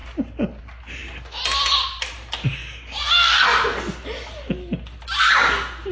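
A child laughing in three loud bursts, about one and a half, three and a half and five and a half seconds in. About half a second in come two short sharp clicks from the pump of a Nerf Rival Roundhouse XX-1500 blaster being worked.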